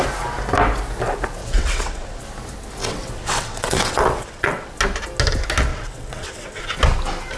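Hard-shell laptop case pieces and a MacBook Pro being handled on a table: a run of irregular plastic clicks, taps and knocks, with the loudest knock about six and a half seconds in.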